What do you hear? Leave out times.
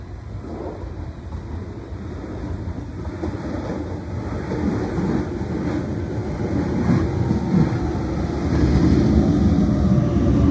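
A Sydney Trains double-deck electric train arriving and braking to a stop, its motor whine falling in pitch as it slows.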